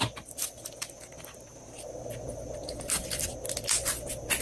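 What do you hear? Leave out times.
Clear glossy slime with pink glitter being squeezed, pulled and stretched by hand, giving irregular sticky crackles and pops.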